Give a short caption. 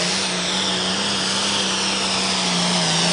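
Limited pro stock pulling tractor's turbocharged diesel engine working at full load down the track.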